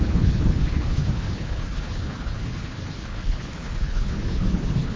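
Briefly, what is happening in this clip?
Thunderstorm: rain falls steadily throughout.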